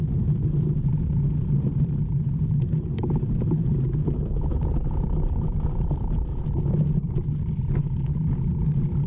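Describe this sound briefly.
Steady rushing noise of a mountain bike descending fast: wind on the bike-mounted camera's microphone and tyres rolling over slushy dirt, with scattered clicks and rattles from the bike.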